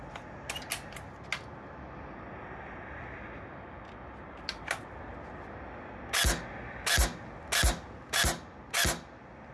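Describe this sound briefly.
Double Eagle M924 (DMP9) airsoft electric gun firing.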